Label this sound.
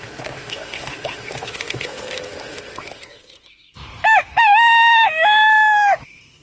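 rooster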